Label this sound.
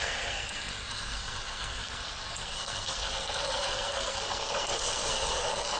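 pouring water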